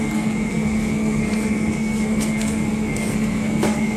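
Steady machine hum with a constant low tone and a fainter high tone, with a few faint light ticks over it.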